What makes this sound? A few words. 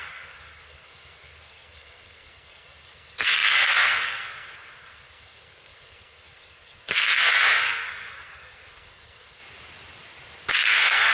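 rifle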